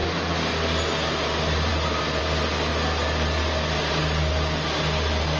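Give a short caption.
Underfloor diesel engines of a Class 143 Pacer and Class 153 multiple unit running under power as the train moves off, a steady low engine drone with a faint transmission whine that rises slowly in pitch.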